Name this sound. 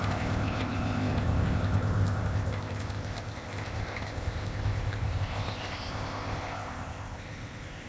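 truck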